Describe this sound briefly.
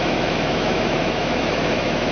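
Steady interior drone of a 2011 Orion VII hybrid transit bus standing at a stop, its engine and fans running, with a faint high steady whine over the rumble.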